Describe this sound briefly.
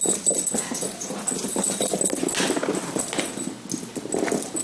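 Dogs scuffling in play.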